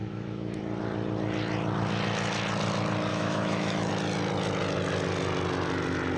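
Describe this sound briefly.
Single-engine piston propeller aircraft at full power taking off and climbing past.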